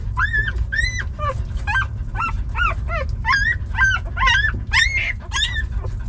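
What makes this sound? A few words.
puppy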